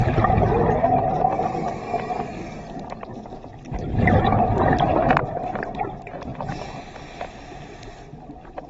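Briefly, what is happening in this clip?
Scuba diver breathing through a regulator underwater.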